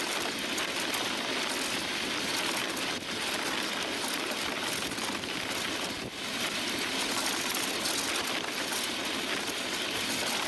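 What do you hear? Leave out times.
Steady rush of wind on the microphone mixed with the steel runners of a DN iceboat hissing and rumbling over the ice at about 50 km/h.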